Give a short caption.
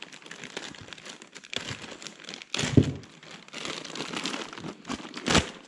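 Plastic packaging bags crinkling and rustling as hands open and handle bagged parts.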